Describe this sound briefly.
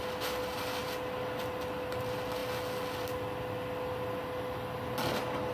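Multipro MMA 120 G-KRK inverter welder in use for manual argon (TIG) welding: a steady hum.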